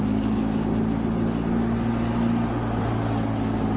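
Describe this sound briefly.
BMW R1250 GS Adventure's boxer-twin engine running steadily at road speed, with wind and road noise.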